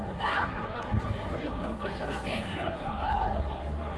Santa Cruz Sport Field.
Zoom H4n.
Coimbra, Portugal, 11 January